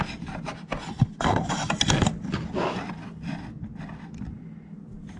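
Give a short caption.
Handling noise on a kitchen table.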